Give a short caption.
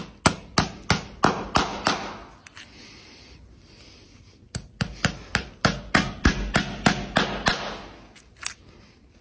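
Farrier's hammer tapping horseshoe nails into a hoof wall.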